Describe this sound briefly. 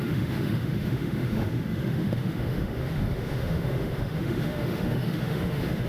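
Steam-hauled passenger train running at speed, heard from the open doorway of a wooden coach: a loud, steady rumble of the wheels on the rails.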